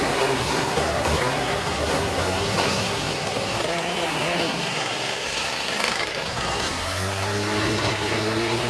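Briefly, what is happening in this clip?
Several school bus engines running and revving.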